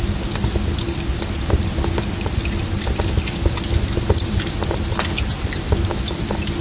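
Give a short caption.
Wood fire crackling: irregular sharp pops and snaps over a low, steady rumble of burning.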